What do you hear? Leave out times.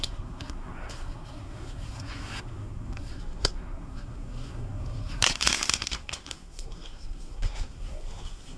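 Paper pages of a printed desk calendar being leafed through and handled.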